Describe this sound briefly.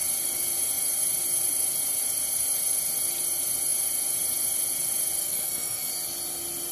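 Jones & Shipman Format 1000M CNC cylindrical grinder running a multi-plunge grind cycle: the grinding wheel plunges into a spinning metal part under flood coolant, giving a steady hiss of coolant and grinding over the machine's hum.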